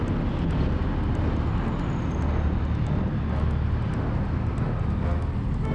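Motorcycle engine running steadily at riding speed, with wind noise rushing over the microphone.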